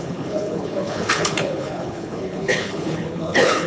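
A person coughing once, sharply, near the end, over a low murmur of voices, with a few short clicks earlier on.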